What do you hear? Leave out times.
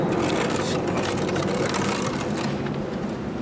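Hand-cranked metal meat grinder being turned, its auger forcing raw iguana meat through the cutter plate with a rough mechanical grinding and scattered clicks.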